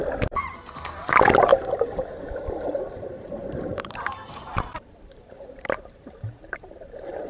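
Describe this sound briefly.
Muffled swimming-pool water heard from underwater as a person swims.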